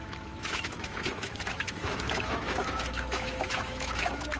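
Shallow water splashing and trickling in many quick small splashes as hands work through a cast net holding prawns and fish.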